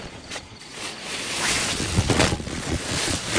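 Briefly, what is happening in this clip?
Nylon sleeping bag rustling and crinkling in irregular bursts as it is handled, unrolled and spread out.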